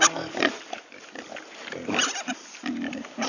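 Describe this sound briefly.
A group of young pigs grunting and squealing.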